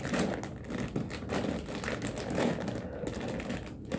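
Plastic packaging crinkling and rustling, with irregular small clicks, as a plush toy is worked out of its wrapping by hand.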